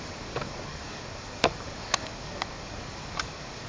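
Five sharp clicks and taps at uneven intervals over a faint steady hiss, the second click the loudest: handling noise on a handheld camera's body as it is moved.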